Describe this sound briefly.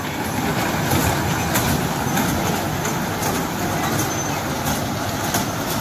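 Mall-type ride-on kiddie train running along its ground-level track: a steady rumble with scattered clicks from the wheels on the rails. Voices can be heard now and then.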